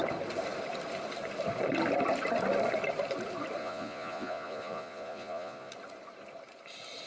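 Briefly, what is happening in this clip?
Scuba regulator breathing underwater: each inhale is a short high hiss through the regulator, each exhale a longer rush of bubbles, in a slow cycle repeated several times.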